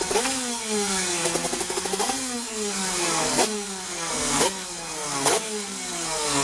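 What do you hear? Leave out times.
Two-stroke go-kart engine on a stand, revved by hand in quick throttle blips through its expansion-chamber exhaust.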